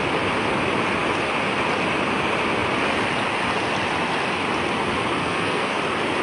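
Steady rushing of a swollen river in flood, fast brown water churning past the bank.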